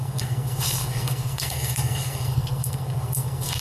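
A few faint crinkles and clicks from a plastic meat-stick wrapper being handled and opened, over a steady low hum.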